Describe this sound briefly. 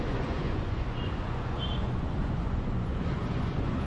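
Steady wind rumble on the microphone from riding a motorbike, mixed with the running of motorbike engines and street traffic.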